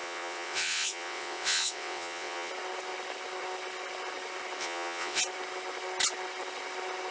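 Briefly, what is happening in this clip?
Tools working on the rear main bearing cap of a Ford 351 Cleveland V8 from underneath. A few sharp clicks come first.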